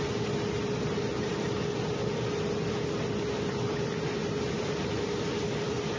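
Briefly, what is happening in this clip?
Barge unloading machinery running with a steady, unchanging hum, over a dense continuous rush and rattle of cobblestones flowing down through the slot in the hold floor.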